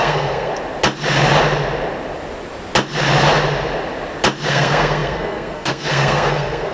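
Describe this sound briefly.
Handgun shots at an engine-block target.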